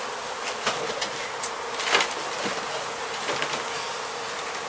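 Honey bees from an exposed hive humming steadily, with a few short knocks and rustles from debris being handled close by.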